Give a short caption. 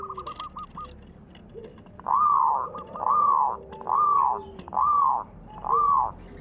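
Zebra dove (perkutut) cooing.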